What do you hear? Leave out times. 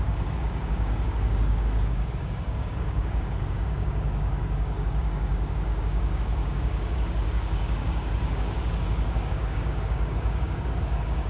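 Semi truck's diesel engine running, heard inside the cab as the truck creeps through a parking lot.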